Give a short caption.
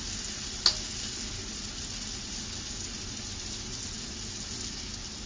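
Chickpea falafel balls deep-frying in hot oil over medium heat: a steady high sizzle.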